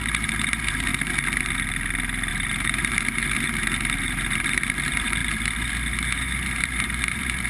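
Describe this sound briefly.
BBV2+2 hovercraft's engine and fan running steadily under way, a constant loud drone that holds the same level throughout.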